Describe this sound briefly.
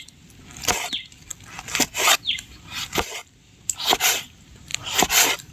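A kitchen knife chopping vegetables on a wooden cutting board.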